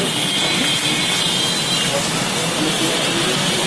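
Street ambience: indistinct voices of a group of people talking over steady traffic noise.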